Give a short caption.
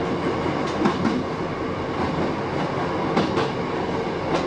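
Shin-Keisei 8000 series electric train running, heard from the driver's cab: a steady rumble of wheels on rail with frequent rail-joint clicks and a constant hum.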